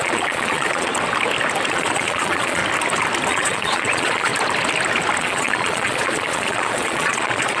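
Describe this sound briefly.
Mountain stream running over rocks: a steady, even rush and trickle of water.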